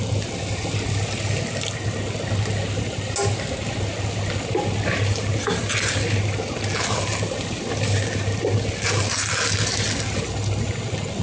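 Arborio rice being stirred in a saucepan as it absorbs simmering stock: faint swishes and scrapes of the spoon through the wet rice. There is a sharp tap of the spoon against the pan about three and a half seconds in and a louder swish about nine and a half seconds in.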